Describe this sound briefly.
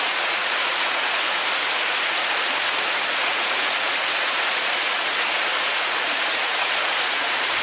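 Creek water pouring over a low, wide rock-ledge waterfall, a steady full rushing.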